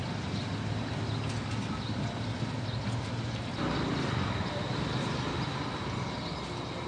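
Large wok of deep-frying oil starting to sizzle and bubble about three and a half seconds in, over a steady rumble of traffic and a constant high tone.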